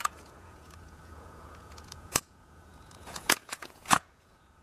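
Break-barrel pellet gun being readied to fire a firecracker charge: a few sharp metallic clicks as the firecracker fuse is lit and the barrel is snapped closed, the loudest two near the end, over a faint steady hiss.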